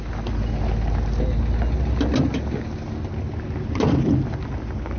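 A car's hood release and latch being worked: a couple of sharp clicks a little past two seconds in and a louder clunk about four seconds in, over a steady low rumble.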